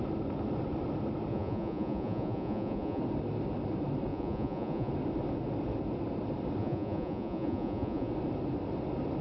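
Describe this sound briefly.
The Cummins turbo-diesel inline-six of a 2011 Dodge Ram 3500 dually running steadily while the truck drives, heard from inside the cab, mixed with tyre noise on a snow-packed road.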